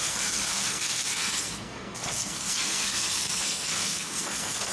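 Compressed-air blow gun hissing in two long blasts, with a short break about two seconds in, blowing dust off a freshly carved door panel.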